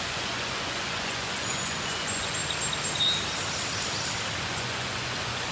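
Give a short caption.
Light rain falling steadily on a shallow river's surface, an even soft hiss.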